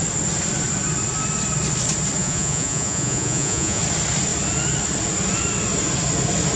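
Steady outdoor background rumble and hiss with a constant thin high whine, and a few faint short high chirps scattered through it.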